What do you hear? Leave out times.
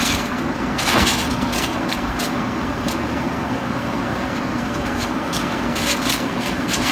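Trampoline bed and springs thumping and creaking under a person bouncing and flipping, with sharp knocks from the landings.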